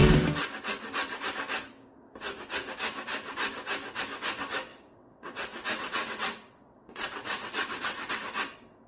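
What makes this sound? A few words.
kitchen utensil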